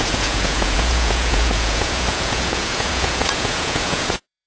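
Steady hiss of room tone with a low hum, a few faint ticks and one sharp click about three and a half seconds in. The sound cuts off abruptly near the end, leaving complete silence.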